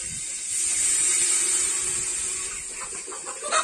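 Sizzling in a hot steel pot on a wood fire. It swells loudly about a second in as the saaru is poured in, then dies down.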